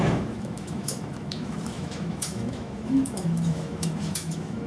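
Hard candy being worked by hand on a work table: a heavy thump at the start, then a few sharp clicks and taps of the candy maker's tools.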